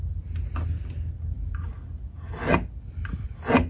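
A pencil scratching on wood as an angle line is marked on a leg along a straightedge, in two short strokes late on, over a faint low hum.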